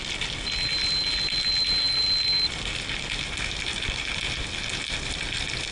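A dive watch alarm beeping underwater: a steady high tone that stops just after the start and sounds again for about two seconds. Underneath is a constant crackling hiss of underwater noise with scattered clicks.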